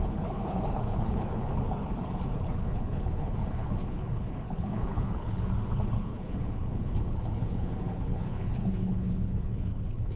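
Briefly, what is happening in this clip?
Car engine idling in a drive-thru line, heard from inside the cabin as a steady low hum with outdoor noise around it.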